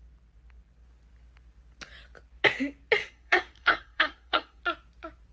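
A woman laughing: a run of about eight quick bursts of laughter starting about one and a half seconds in, roughly three a second.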